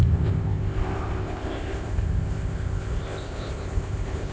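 A motor running steadily: a loud, unbroken low rumble with a constant hum above it.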